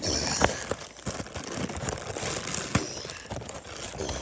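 Packaging crinkling and rustling as it is torn open by hand, with a few sharp clicks.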